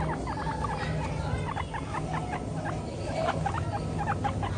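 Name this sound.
guinea pig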